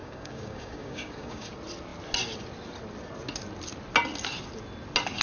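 Metal skimmer stirring in a cast-iron kazan of Khorezm plov, scraping and clinking against the pot a few times, loudest in the second half, over a steady sizzling hiss from the pot.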